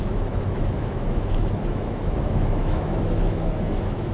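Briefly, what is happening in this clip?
Wind buffeting the microphone of a GoPro on a moving bicycle: a steady low rumble, mixed with the road noise of the ride.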